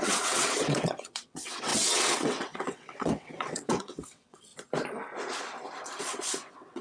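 A metal-trimmed cardboard subscription box being handled, its lid shut: rustling and scraping with several sharp clicks and knocks.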